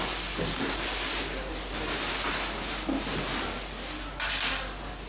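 Scattered clicks and knocks of a hand tool and plastic parts as the mounting hardware of a plastic scooter top box is fitted, over a steady hiss of room noise.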